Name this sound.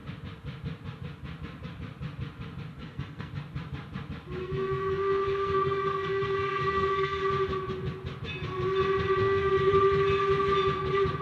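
steam locomotive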